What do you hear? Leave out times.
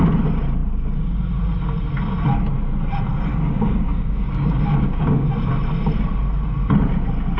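Garbage truck running, heard from inside its rear hopper: a steady engine rumble with scattered knocks and rattles.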